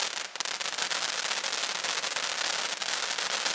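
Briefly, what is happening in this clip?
Barn Burner ground fountain firework spraying sparks, with dense crackling throughout.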